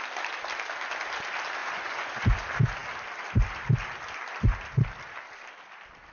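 Audience applauding, dying away near the end. In the middle, three low double thumps in a heartbeat-like rhythm, louder than the applause, from the closing logo sound.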